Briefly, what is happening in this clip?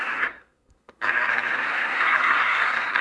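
Electric citrus juicer's motor whirring as a lemon half is pressed onto the spinning reamer.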